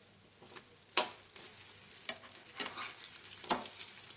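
A metal spatula scraping and knocking against a hot tawa while flipping bun parottas, with oil sizzling under them. A few sharp knocks, the loudest about a second in, and the sizzle grows louder as the browned sides go down.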